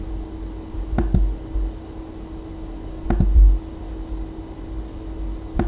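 Three separate clicks of a computer mouse, about two seconds apart, over a faint steady hum.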